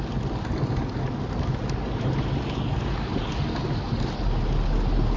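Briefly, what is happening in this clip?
Rain hitting a small car's windscreen over steady tyre and road noise, heard from inside the car at motorway speed.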